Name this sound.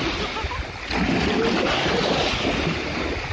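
sea waves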